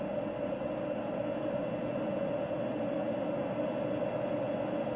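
Steady background hiss with a constant hum. No tool or motor is running.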